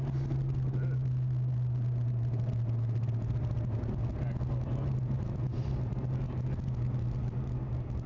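Car engine running with a steady low drone while driving, heard from inside the car's cabin.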